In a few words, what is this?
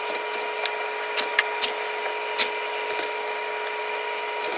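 caulking gun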